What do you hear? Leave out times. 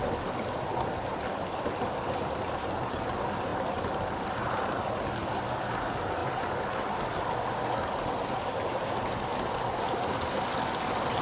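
G-scale model train rolling along its garden track, heard from aboard a car: a steady rattle of wheels on the rails with a faint, even hum from the running gear.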